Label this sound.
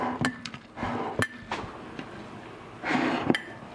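cabbage packing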